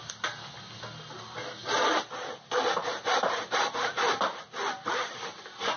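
Handsaw cutting through rough-sawn softwood in quick back-and-forth strokes, about two to three a second, starting about one and a half seconds in after a couple of light knocks. It is finishing the inside corner of a rafter seat cut, where the circular saw's cuts do not meet at the back.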